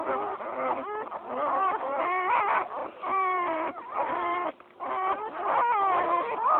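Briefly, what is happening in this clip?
A litter of newborn pit bull puppies squealing and whimpering, many thin, wavering cries overlapping almost without a break.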